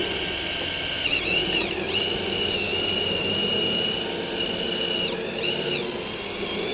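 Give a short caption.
Electric motor and gearbox of a radio-controlled scale model vehicle whining as it drives.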